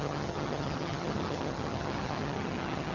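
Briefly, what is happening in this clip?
Ocean surf breaking and washing up a sandy beach, a steady rushing wash.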